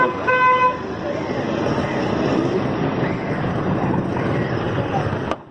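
A vehicle horn honks twice in quick succession at the start, followed by street traffic noise and background chatter. A single sharp knock comes near the end.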